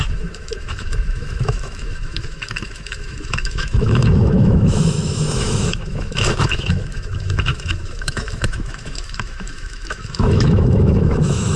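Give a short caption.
Scuba diver breathing through a regulator underwater.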